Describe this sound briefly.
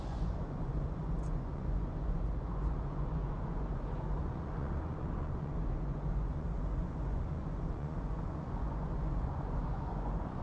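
Diesel semi truck engine idling steadily, with a few short hisses of air.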